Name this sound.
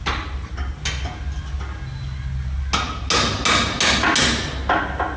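welding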